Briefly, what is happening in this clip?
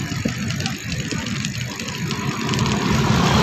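Small motorcycle engine running steadily while riding, with a steady rush of wind and road noise.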